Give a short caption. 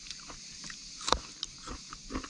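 A large knife cutting and peeling the skin off a ripe mango, in small scrapes and clicks.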